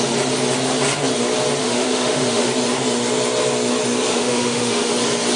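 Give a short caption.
Isuzu D-Max 3000 Turbo drag pickup's turbo diesel engine held at steady high revs during a burnout, with the rear tyres spinning in a rough hiss.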